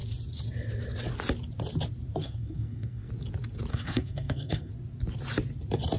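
Magic: The Gathering trading cards being slid one at a time off the front of a freshly opened pack stack, a short soft flick every half second to a second.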